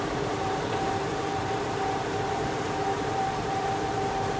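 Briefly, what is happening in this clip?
Laboratory textile test equipment running: a steady machine hum with a constant mid-pitched whine over a rushing air noise.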